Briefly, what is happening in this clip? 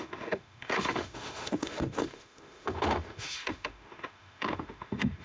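Screws being backed out of a plastic module on a car's heater case and the module worked loose by hand: irregular clicks, taps and plastic scraping and rattling.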